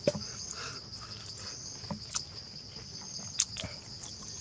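Steady high-pitched chorus of insects buzzing in the forest, with a few short, sharp clicks and taps from food being handled.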